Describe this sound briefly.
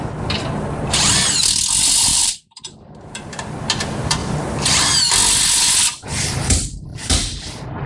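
A handheld power tool running in long steady stretches, cutting off abruptly a few times.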